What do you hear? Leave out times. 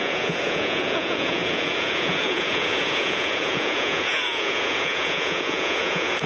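Steady rushing noise of a fast, shallow river running over rocks, heard from the rope above it.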